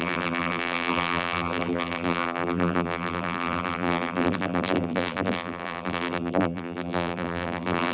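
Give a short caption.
Dennis Elite 6 refuse truck running close by.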